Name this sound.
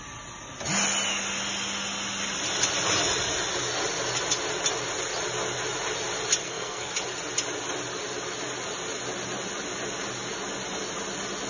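folding machine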